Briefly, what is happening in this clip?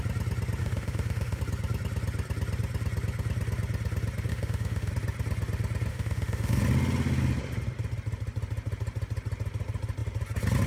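Homemade 998 cc Royal Enfield V-twin motorcycle engine kick-started, firing at once and settling into a steady idle.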